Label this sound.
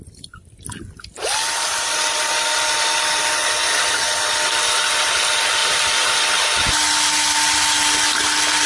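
cordless drill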